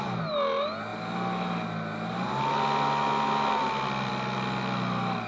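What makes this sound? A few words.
electric motor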